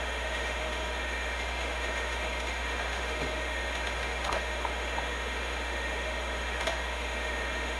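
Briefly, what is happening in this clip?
Seagate ST-251-1 MFM hard drive running a disk benchmark: a steady spindle whir.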